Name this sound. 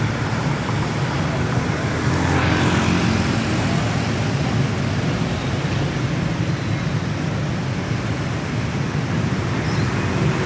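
traffic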